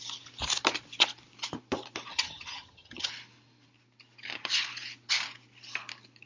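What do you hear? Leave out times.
Paper pages of a picture book being opened and turned by hand: a string of rustles and flaps.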